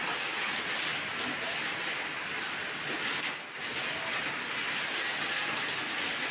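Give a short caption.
Orange grading machine running.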